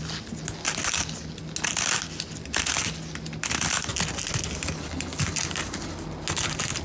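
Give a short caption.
Hand-cranked antique wooden pepper grinder crushing whole mixed peppercorns: a long run of irregular crunching and cracking as the crank turns.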